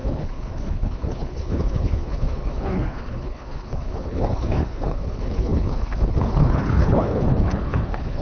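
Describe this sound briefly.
Wind buffeting the microphone of a handlebar camera on a mountain bike descending a dirt trail, with the bike's tyres rolling over the dirt and frequent rattles and knocks as it goes over bumps.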